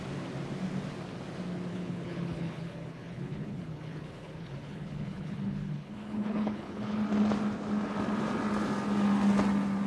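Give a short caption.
Outboard-powered boats running past at speed, one after another.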